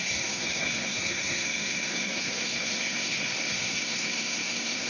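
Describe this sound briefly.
Steady turbine whine from a parked HH-60W Jolly Green II helicopter: a high tone over an even rush, with no rotor beat.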